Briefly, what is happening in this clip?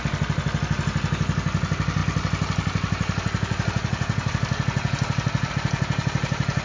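The TrailMaster Storm 200 mini bike's 196cc single-cylinder four-stroke engine idling with a steady, even beat. It has warmed up after a cold start and runs smoothly, the idle having picked up.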